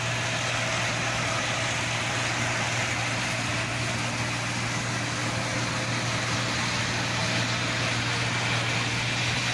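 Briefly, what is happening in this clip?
Old New Holland combine harvester running steadily while it cuts rice: a constant low engine hum under the broad noise of the machinery.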